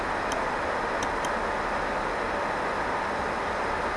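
Steady background hiss with no speech, and a few light mouse clicks about half a second in and again just under one and a half seconds in.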